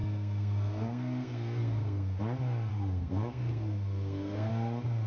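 A Honda Civic EP3 hatchback's engine being revved while parked, held at raised revs, with the pitch dipping and climbing again three or four times.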